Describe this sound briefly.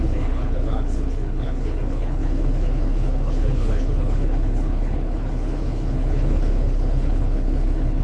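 Cabin sound aboard a London double-decker bus: a steady low engine and road rumble as the bus drives.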